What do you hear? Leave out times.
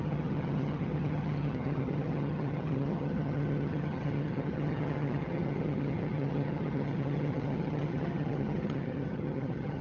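Steady running noise inside a moving passenger train carriage: rumble from the wheels on the rails under a constant low hum, with a few faint clicks.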